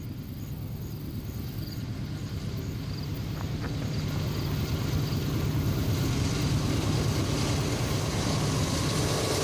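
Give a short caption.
Diesel locomotives of a fast freight train approaching: a low engine rumble grows steadily louder.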